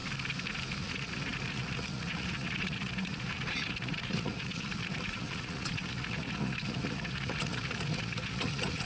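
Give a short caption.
Wind buffeting a sailing yacht under way, with water rushing along the hull and a steady low hum underneath.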